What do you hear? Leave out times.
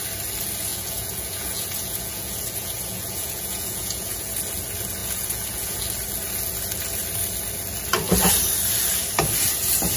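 Coated shrimp sizzling in a hot nonstick pan.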